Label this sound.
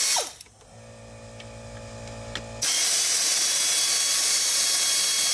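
air ratchet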